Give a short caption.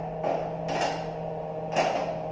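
MIG welder welding steel parts held in a fixture.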